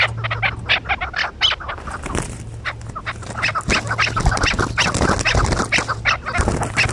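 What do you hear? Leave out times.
Chukar partridge calling.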